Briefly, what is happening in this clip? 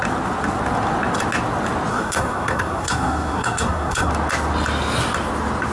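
Irregular light clicks and ticks of a hand screwdriver turning the small screws that hold the circuit board in a plastic alarm-siren speaker housing.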